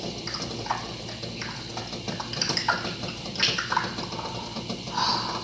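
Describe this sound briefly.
Water boiling in a pot, with a constant irregular patter of small bubbling pops and splashes.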